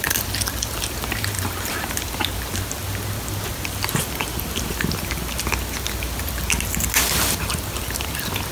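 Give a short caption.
A cat chewing and crunching a small dry treat held in fingers.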